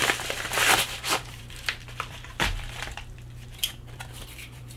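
A paper mailer envelope being opened by hand: crinkling and rustling, busiest in the first second and a half, then a single low thump about two and a half seconds in, followed by lighter scattered rustles and ticks.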